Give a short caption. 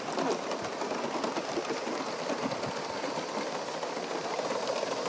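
Gauge One live steam model locomotive running.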